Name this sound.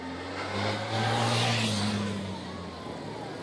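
motorcycle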